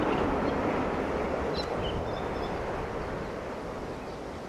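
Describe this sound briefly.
Airbus A330-243 jet engines (Rolls-Royce Trent 700). First, an airliner rolling out down the runway after landing, its noise fading away.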